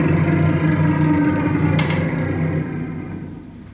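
String quartet holding low bowed notes, with the cello's deep tones the strongest, dying away to silence near the end. A faint click about two seconds in.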